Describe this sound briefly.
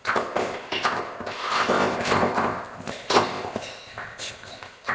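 Repeated metallic clanks, knocks and thuds as a bus diesel engine block is turned upright on wooden pallets with a hydraulic engine crane.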